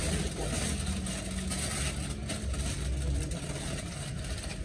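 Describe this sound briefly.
Aluminium foil crinkling and rustling as it is folded and pressed around a chicken, in many short crackles.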